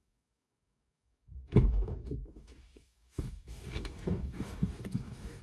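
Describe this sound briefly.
Getting into a Ford EcoSport: knocks and rustling as someone settles into the seat.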